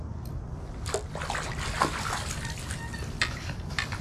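Water splashing and dripping as a hooked largemouth bass is scooped into a landing net and lifted from the river, with a few sharp clicks and knocks of gear about a second in and again near the end.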